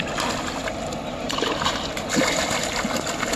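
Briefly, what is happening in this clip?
Steady wind noise on the microphone.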